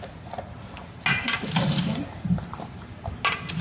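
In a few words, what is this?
dog bowl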